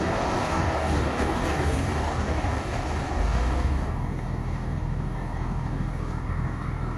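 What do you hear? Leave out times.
Heavy diesel engines of earthmoving machines (bulldozer and dump truck) running under work.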